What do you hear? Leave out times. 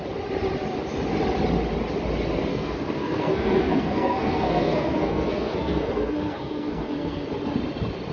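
Mumbai suburban electric local train running, heard from its open doorway: a steady rumble of wheels on rail with clacks over the rail joints.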